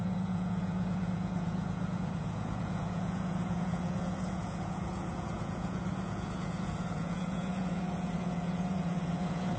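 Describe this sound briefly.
Tracked rice combine harvester running steadily while harvesting.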